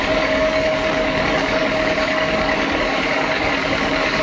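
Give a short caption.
Large log band sawmill running, with a steady whine over a mechanical hum.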